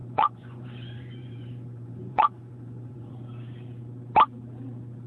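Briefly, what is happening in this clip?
iPhone Messages incoming-message sound.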